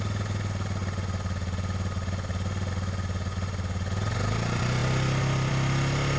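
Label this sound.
motorcycle engine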